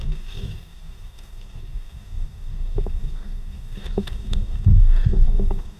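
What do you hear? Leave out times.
Hooked fish thrashing and splashing at the surface beside a fishing kayak, with knocks and low rumbling from the hull and gear as the angler fights and nets it.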